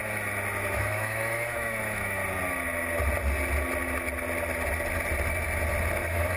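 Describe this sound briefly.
Onboard sound of a racing kart's engine under way.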